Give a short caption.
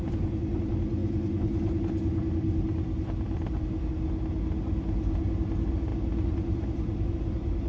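Heavy truck's diesel engine droning steadily with low road rumble, heard inside the cab while driving.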